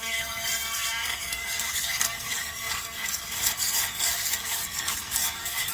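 Handheld power drill running with a steady whine.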